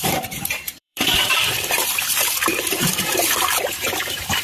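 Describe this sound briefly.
A knife chopping eel on a wooden block, sharp irregular knocks with pauses between them.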